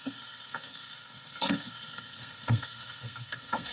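Diced bacon sizzling faintly as it renders in a pot, with a few sharp knocks on a wooden cutting board, the loudest a little before halfway.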